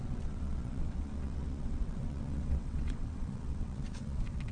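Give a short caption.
Cabin noise of a Toyota Auris Hybrid Touring Sports on the move.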